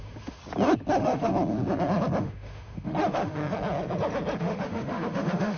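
Zipper on a Wildland 180 awning's fabric storage cover being pulled open, a rapid rasping run of teeth in two long drags with a short break about two and a half seconds in.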